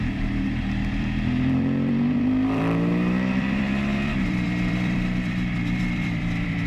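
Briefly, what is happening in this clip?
Motorcycle engine at speed, heard from the bike itself on a race track.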